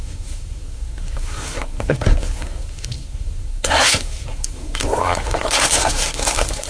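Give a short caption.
Trading cards handled and set down on a table.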